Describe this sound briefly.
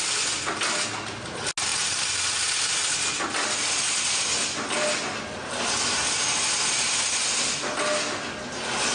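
Automatic chain link fence weaving machine running, a steady metallic whir and clatter of wire being woven into mesh.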